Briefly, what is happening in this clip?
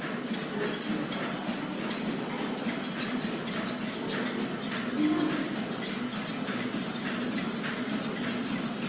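Small model steam engines running: a steady metallic clatter of pistons, valve gear and crank with a fast, even ticking over a continuous hiss.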